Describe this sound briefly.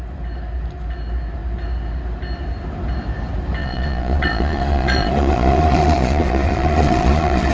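Mixed manifest freight train passing at speed.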